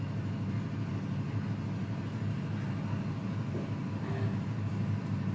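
A steady low background hum, with a single light click near the end.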